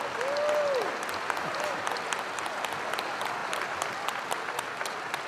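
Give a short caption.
A large audience applauding steadily and at length, with the dense clatter of many hands clapping and no break.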